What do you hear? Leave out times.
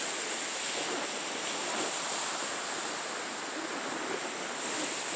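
Small waves breaking and washing up a sandy beach.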